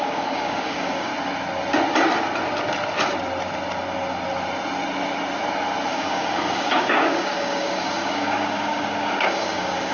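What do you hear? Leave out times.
Long-reach excavator's diesel engine running steadily under hydraulic work, with several sharp metallic clanks scattered through.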